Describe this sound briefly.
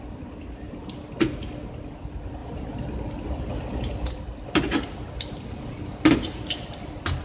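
A plastic Canon PG-810 ink cartridge being handled while its label sticker is peeled off with a box cutter.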